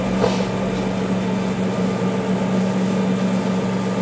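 CAMaster CNC router's Z-axis drive raising the router during the initialize (homing) cycle: a steady machine hum, with one short click about half a second in.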